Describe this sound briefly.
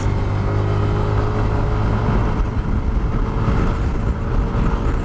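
Stock Yamaha NMAX scooter's single-cylinder engine at full throttle under hard acceleration, its note holding a nearly steady pitch as the CVT lets road speed climb. Heavy wind rush on the microphone.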